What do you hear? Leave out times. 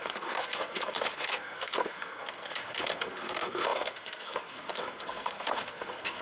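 Hands handling gauge wiring and plastic trim around a car's steering column: irregular clicks, taps and rustles.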